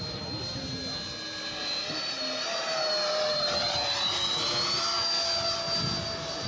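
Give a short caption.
Electric ducted fan of an RC L-39 Albatros jet model, a 90 mm seven-blade Vasa fan, whining in flight.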